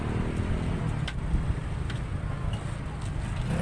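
A motor vehicle's engine running steadily, a low hum that gets stronger near the end, with a few brief sharp clicks.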